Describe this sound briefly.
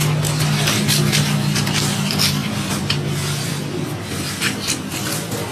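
Dry leaf litter rustling and crackling in many short irregular scratches as macaques shift about and handle a baby monkey on the ground.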